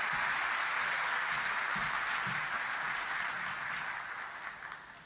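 Audience applauding, steady at first and then dying away over the last couple of seconds.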